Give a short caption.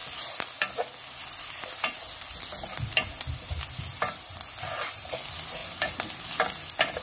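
Chopped garlic sizzling in hot oil in a pot while a wooden spatula stirs it, with many sharp taps and scrapes of the spatula against the pot.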